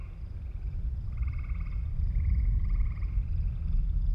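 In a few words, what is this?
frog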